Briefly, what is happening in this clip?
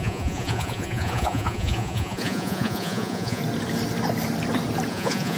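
Pool water sloshing and trickling quietly as people wade and swim through it, with small scattered splashes.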